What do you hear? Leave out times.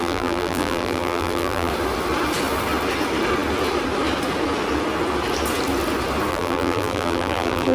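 Eggplant pieces sizzling in hot mustard oil in a steel kadhai, with occasional clicks of a slotted metal spatula against the pan.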